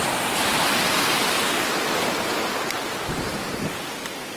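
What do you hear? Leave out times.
Black Sea surf: a wave breaks and washes up the shallow shore as foam.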